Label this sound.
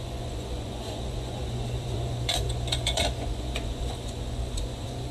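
handling noise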